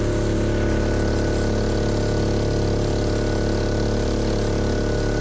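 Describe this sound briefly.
Mokai jet-propelled kayak's engine running at a steady, unchanging throttle while under way at speed, with water hissing and spraying off the hull.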